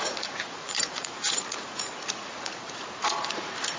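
Rigging chain and metal hooks clinking and jingling as they are handled, in scattered short clinks with the loudest about one and a half seconds in.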